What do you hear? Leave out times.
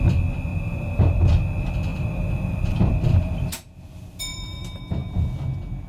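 Inside the cab of a Stadler FLIRT electric multiple unit on the move: steady low rumble with irregular knocks of the wheels over the track, a constant high whine and a lower traction whine that rises slightly in pitch.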